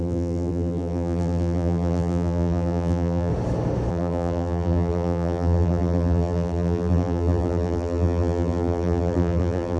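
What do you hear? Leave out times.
Diesel railcar running, heard from inside the passenger car: a steady engine hum under an even low rumble of the ride.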